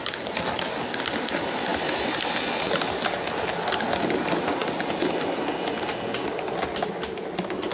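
H0-scale Piko and Roco model electric locomotives rolling along the track: a steady motor and wheel rumble with many sharp clicks from the wheels on the rails. It fades near the end as the train moves away.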